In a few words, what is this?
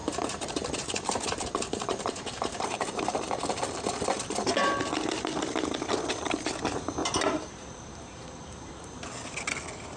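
ladle stirring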